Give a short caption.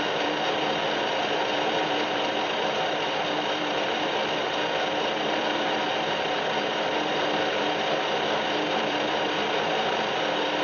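Metal lathe running, its spindle turning a workpiece on a mandrel under a light turning cut, a steady machine hum with fine rapid ticking.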